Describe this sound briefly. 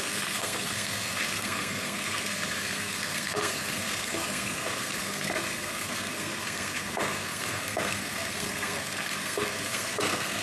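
Chopped onion frying in oil in a non-stick karahi, a steady sizzle.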